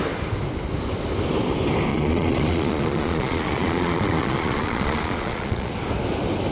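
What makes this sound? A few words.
ocean waves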